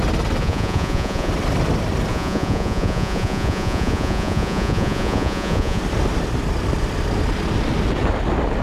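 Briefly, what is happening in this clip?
Rental kart engine running on track, heard from onboard over a heavy low rumble.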